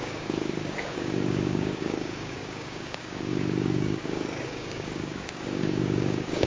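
Domestic cat purring softly, the purr coming in repeated swells with each breath.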